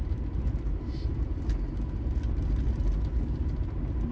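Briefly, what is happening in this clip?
Steady low rumble of road and engine noise heard inside a moving car's cabin while cruising.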